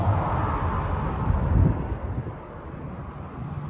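Outdoor background rumble, like a distant vehicle going by, louder for the first two seconds and then fading.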